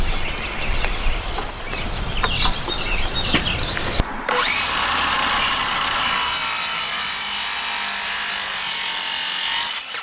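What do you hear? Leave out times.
Birds chirping over a low outdoor rumble with a few knocks.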